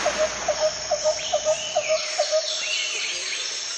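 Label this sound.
bird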